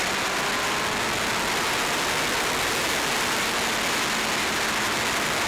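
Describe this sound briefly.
Yamaha YZF-R1 inline-four engine heard from on board.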